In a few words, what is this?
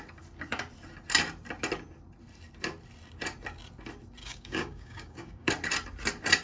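gloved hands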